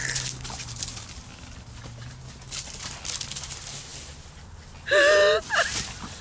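A dog gives one loud, short, high-pitched yelp with a wavering pitch about four and a half seconds in. Before it there is a knock from the phone being handled.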